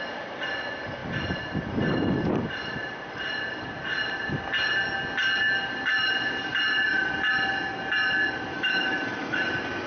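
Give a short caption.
GO Transit commuter train coming through.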